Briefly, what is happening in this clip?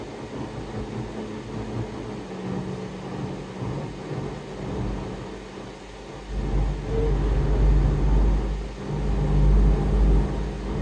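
Interior drone of a moving GO Transit bus.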